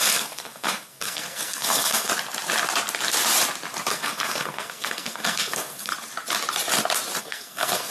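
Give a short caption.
Plastic mailing bag crinkling and rustling as it is handled and opened by hand.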